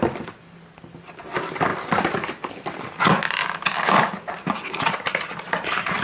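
Cardboard box being handled and its end flap pulled open: rustling and scraping of cardboard with sharp knocks, the loudest two about three and three and a half seconds in.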